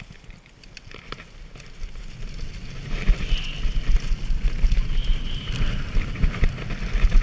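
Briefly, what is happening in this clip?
Kona Process mountain bike riding down a dirt track, heard from a camera on the rider.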